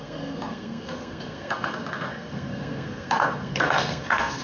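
Table tennis ball being struck by paddles and bouncing on the table in a rally: a few light ping-like hits about two seconds in, then a quick run of sharp hits about every half second near the end.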